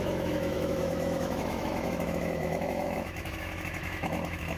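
Mercury two-stroke outboard engine running steadily at idle with its cowling off, after its carburetor floats have been set.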